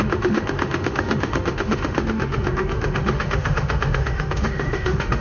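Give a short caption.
Komatsu PC210LCi-10 excavator's six-cylinder diesel engine running under travel load, heard from inside the cab, with the rapid, even clatter of its steel tracks as the machine drives along.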